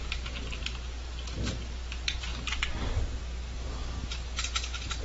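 Computer keyboard being typed on: scattered separate keystrokes, then a quicker run of them near the end.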